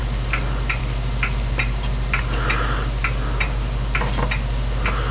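A steady run of light, sharp ticks, about three a second, over a low steady hum, with faint soft rustling a couple of times.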